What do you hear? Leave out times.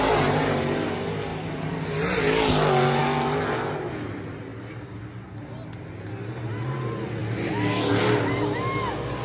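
Dirt modified race cars racing around a dirt oval, their engines rising and falling in pitch as cars pass by one after another.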